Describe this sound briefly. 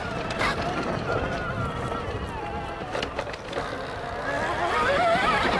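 Sur-Ron Storm Bee electric motocross bike's motor whining, wavering in pitch as the rider works the throttle.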